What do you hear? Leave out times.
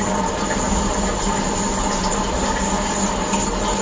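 Aquarium water running and splashing steadily, as from a tank's filter or bubbler, with a steady hum beneath it.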